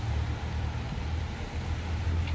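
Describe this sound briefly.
Road traffic on a town street: cars driving past over a constant low rumble.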